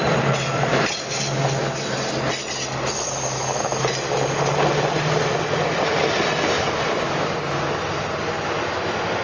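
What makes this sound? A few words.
train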